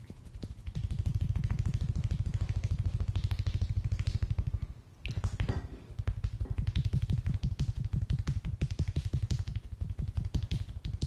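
Barber's hands striking the client's back or head in a fast percussive massage, many even strokes a second. The strokes pause briefly about four and a half seconds in, with a few sharper slaps, then resume.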